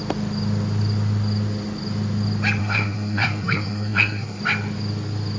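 Small yappy dogs barking: a quick run of about eight short, sharp, high barks, starting about two and a half seconds in.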